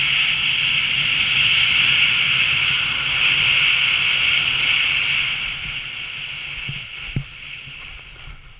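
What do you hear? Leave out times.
Loud, steady rush of air over a head-mounted camera's microphone while speed riding on skis under a small wing.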